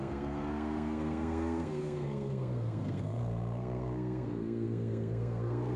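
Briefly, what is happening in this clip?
MRF 120 RC pit bike's single-cylinder engine heard from on board.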